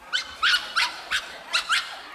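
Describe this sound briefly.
Small dog yapping rapidly.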